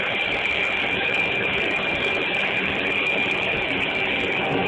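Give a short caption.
Walker riding mower running steadily under load while mowing, engine and cutting deck making a constant noise with a steady high whine over it.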